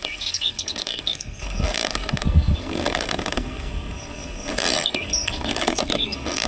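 Small birds chirping and twittering, with four or so short runs of rapid dry clicks spread through the stretch.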